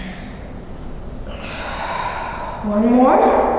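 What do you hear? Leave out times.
A woman breathing through an exercise.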